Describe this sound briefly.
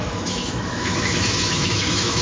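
Kitchen tap running into a sink as hands are washed.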